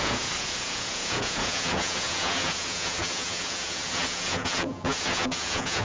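Loud, steady static-like hiss covering all pitches and burying any other sound; it drops out briefly a few times near the end.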